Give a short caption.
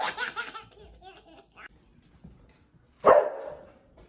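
A baby laughing hard in repeated fits of giggles and belly laughs, with pauses between the fits.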